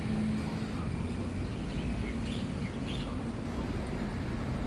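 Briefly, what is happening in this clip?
Steady road traffic noise with a low rumble at a level crossing beneath a road flyover.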